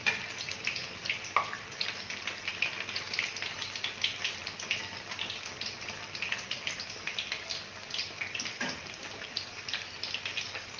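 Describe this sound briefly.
Vegetable fritters frying in hot oil in an aluminium wok: a steady sizzle full of small crackles and pops. A few sharper clicks and scrapes come from a metal spatula against the wok as the fritters are turned.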